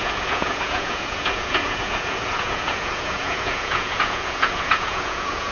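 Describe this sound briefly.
A steam train heard from behind as it runs away along the line.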